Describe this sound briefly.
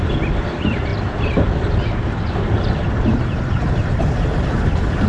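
Wind rumbling on the microphone while small birds chirp in short, quick calls.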